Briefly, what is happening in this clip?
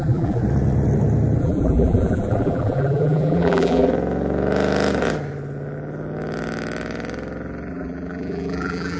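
2011 GMC Sierra's 5.3 L V8, breathing through long-tube headers with no catalytic converters into a Magnaflow bullet muffler, accelerating hard through the gears.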